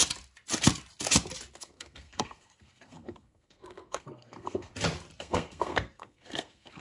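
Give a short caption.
Pomeranian digging and chewing in a cardboard box of styrofoam packing: irregular scraping, crackling, tearing and knocks of cardboard and foam.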